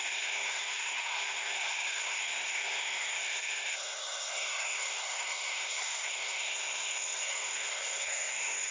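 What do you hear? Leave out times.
Angle grinder with a cutting disc cutting through the steel shell of a refrigerator compressor: a steady high whine with harsh grinding, the motor's pitch sagging and recovering several times as the disc is pressed into the metal.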